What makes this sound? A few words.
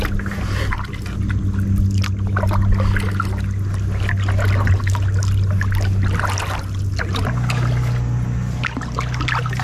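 lawnmower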